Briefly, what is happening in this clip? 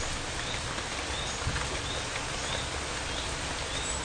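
Steady rain falling, an even hiss of drops.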